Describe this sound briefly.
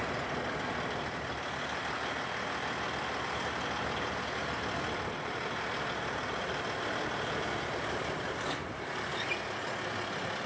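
Peterbilt 362 cabover truck's diesel engine running steadily as the truck drives down off a trailer ramp and rolls away slowly, with a few short clicks.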